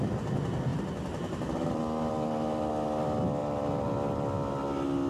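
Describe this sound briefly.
Honda NSR two-stroke motorcycle being ridden, heard from the rider's position.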